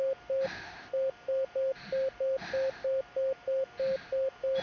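Bedside patient monitor beeping once per heartbeat: short, identical high beeps at a fast rate of about three a second, matching a heart rate around 186, a tachycardia in a dehydrated child.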